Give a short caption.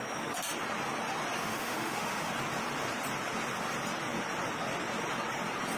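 Metal workshop machinery.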